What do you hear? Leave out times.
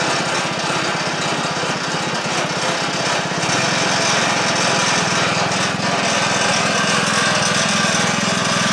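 Small engine of a motorized wheelbarrow running steadily as the machine is driven.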